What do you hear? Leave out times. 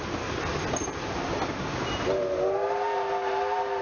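Heritage carriages and goods wagons rumbling past, their wheels clicking over the rail joints.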